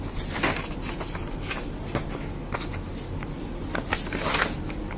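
Paper notebook pages rustling as they are handled and turned, with two longer rustles, one near the start and one about four seconds in, among light paper clicks.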